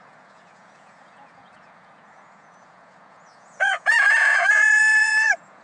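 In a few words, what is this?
rooster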